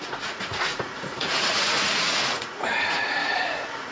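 Rough rasping noise against a cardboard shipping box, starting about one and a half seconds in and lasting about a second, followed by a quieter scratchy scraping.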